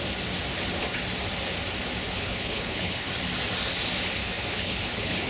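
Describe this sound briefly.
Steady rush of wind and river water past a moving river cruise ship, with a low, steady engine hum underneath.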